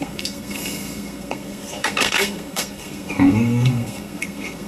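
Macaron shell cracking as it is bitten: a few sharp crunches about two seconds in, then a short closed-mouth hum while chewing.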